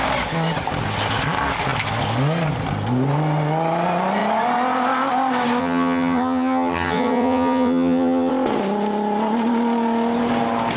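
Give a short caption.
Rally-raid cars at full throttle on a gravel stage: an engine revving up through the range, rising in pitch.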